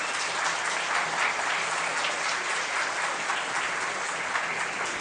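Audience applauding, steady throughout and starting to thin out near the end.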